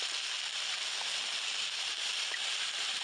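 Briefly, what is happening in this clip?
Chicken pieces sizzling steadily in a hot grill pan over a fire, with scattered faint pops.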